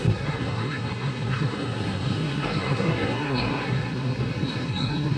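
Steady street traffic noise, with a vehicle horn sounding for about a second and a half from a little under three seconds in. A short knock comes just after the start.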